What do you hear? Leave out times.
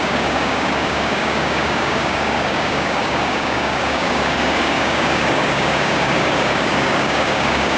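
A river in flood rushing past, a steady dense roar of water.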